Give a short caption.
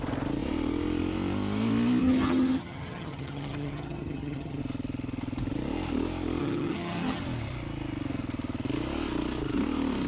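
Dirt bike engine revving up and down as it is ridden off-road.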